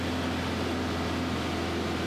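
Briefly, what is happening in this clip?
Single-engine Aero Boero AB-115's four-cylinder piston engine and propeller droning steadily in the cockpit during the climb after take-off.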